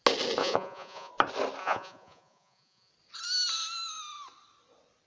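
F1 hybrid kitten (Asian leopard cat × domestic cat) giving one high-pitched cry lasting over a second, about three seconds in. Before it come two short, harsh noisy bursts, the first the loudest sound here.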